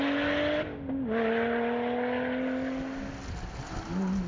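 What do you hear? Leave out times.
Supercharged V6 Lotus Exige rally car driven hard, heard from the roadside in a string of short passes.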